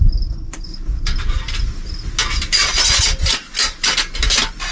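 Small folding sheet-metal camp stove being folded up by hand, its metal panels scraping and rubbing together in a run of rasping strokes, loudest around the middle. Faint insect chirps at the start.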